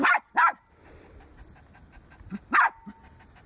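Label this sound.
dog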